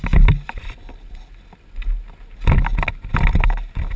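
Dirt bike moving over rocky ground and brush: several loud, irregular bursts of rumbling knocks and rustling over a faint low hum.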